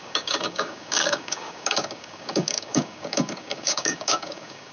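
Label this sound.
nuts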